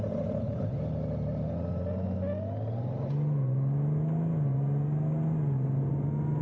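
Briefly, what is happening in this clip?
Honda Gold Wing motorcycle engine heard on board, pulling away and accelerating with a rising pitch.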